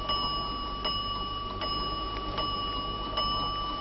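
Gilt mantel clock ticking faintly, about one tick every three-quarters of a second, over a steady high ringing tone.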